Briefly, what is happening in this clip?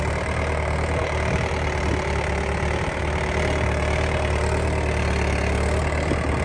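Farm tractor's diesel engine running steadily while pulling a mouldboard plough through the soil.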